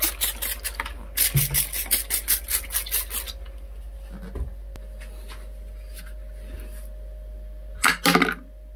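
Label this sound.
spray bottle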